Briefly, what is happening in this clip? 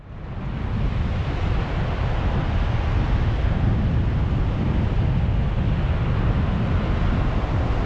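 Baltic Sea surf washing over a stony shore, with wind rumbling on the microphone.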